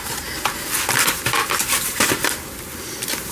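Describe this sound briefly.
Paper and card rustling and tapping as journal pages and a paper butterfly die-cut are handled.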